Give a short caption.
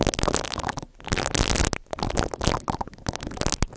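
Silicone bristle ear-cleaning brushes rubbed and twisted against the grilles of two microphone capsules, making close, crackly scratching strokes with short pauses between them.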